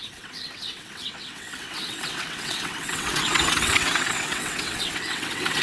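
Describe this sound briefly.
Washing-machine motor driving a homemade electric bicycle, running with a rough, clicking whir as the bike is ridden.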